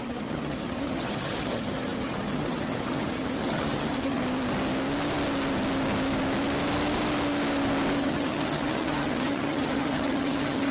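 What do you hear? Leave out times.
Steady rush of airflow and turbine noise heard from a camera on the wing of a giant-scale model VC-10 jet powered by four Wren Super Sport gas turbines, with a low drone that wavers slightly in pitch. It grows steadily louder throughout.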